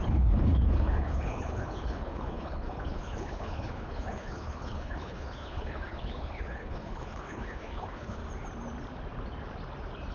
Around Noon on a hot day in a shady spot by the river Tauber. Recorded with an Olympus LS 12 Recorder using the built-in microphones .Recorder was placed underneath the bike-path-bridge. The soft murmur of the river can be heard and numerous birds singing and calling. Bicycles and small motorbikes passing over the bridge. Bikers talking. A local train passing by on the railway next to the river. In the end a person with a dog appears to cool down in the shallow water.